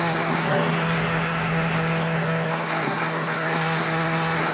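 Kubota tractor's diesel engine running at a steady speed close by, with one constant low engine tone that holds without revving.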